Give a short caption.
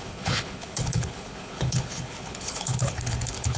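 Typing on a Logitech MX Keys low-profile scissor-switch keyboard: quick, quiet key clicks in two runs.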